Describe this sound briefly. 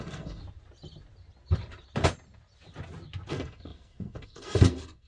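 Knocks and clunks of gear being moved about on a van's metal cargo floor.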